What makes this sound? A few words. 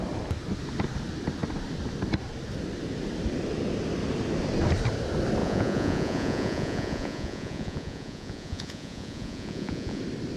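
ocean waves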